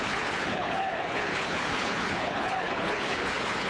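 Large arena crowd noise: steady applause mixed with many voices at once.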